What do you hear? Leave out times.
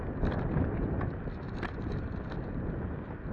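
Wind buffeting the microphone of a small camera on a moving bicycle, a loud, dense rumble with scattered light clicks and rattles.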